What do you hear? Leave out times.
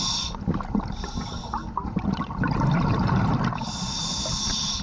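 Scuba diver breathing through a regulator underwater.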